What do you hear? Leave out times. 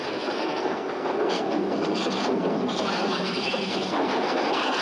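A moving train: the steady rumble and rattle of its wheels on the rails.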